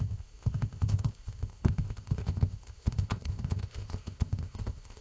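Typing on a computer keyboard: a quick, uneven run of key clicks, each with a dull low thud.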